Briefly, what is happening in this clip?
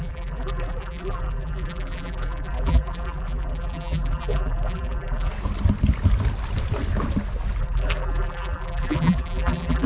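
Wind buffeting the action camera's microphone.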